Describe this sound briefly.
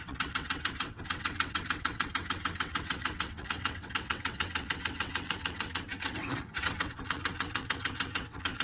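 Siemens T1000 teleprinter printing a telex message sent from punched tape: a fast, even clatter of print strikes over a steady machine hum.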